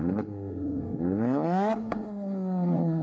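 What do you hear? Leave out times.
Vauxhall Astra VXR's turbocharged 2.0-litre four-cylinder engine revved over and over through a Piper aftermarket exhaust, heard right at the tailpipe. Each rev climbs quickly and falls back in a long drawn-out descent, about a dozen times, with a short sharp burst of noise at the top of several revs.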